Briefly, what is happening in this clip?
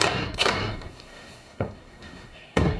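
Wooden boards knocking and clattering as they are pushed and fitted into place.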